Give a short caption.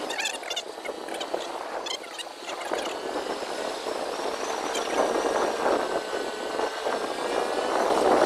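Motorbike riding along: engine running under steady road and wind noise.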